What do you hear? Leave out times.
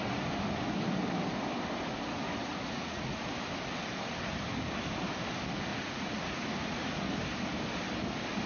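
Christ rollover car-wash gantry running, with water spraying and the rotating brushes swishing over the car.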